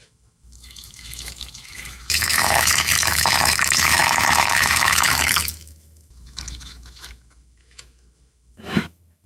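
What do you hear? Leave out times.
Knife shredding red cabbage on a wooden cutting board.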